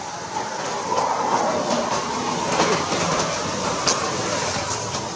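A passing vehicle: a broad rumbling noise that swells to its loudest about three seconds in and then eases off.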